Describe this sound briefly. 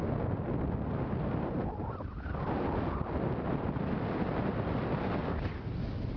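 Wind rushing over the microphone of a downhill skier's action camera: a loud, steady low rumble. The skis hiss over groomed snow beneath it.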